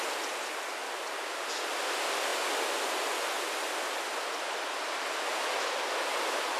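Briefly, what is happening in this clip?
Rushing whoosh of the wings of a dense flock of thousands of common starlings in a murmuration.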